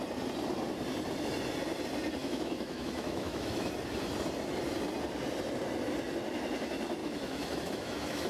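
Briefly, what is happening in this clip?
BNSF intermodal freight train's cars, loaded with truck trailers, rolling past at speed: a loud, steady rumble of steel wheels on rail with a rapid clickety-clack over the rail joints and a faint high-pitched wheel whine.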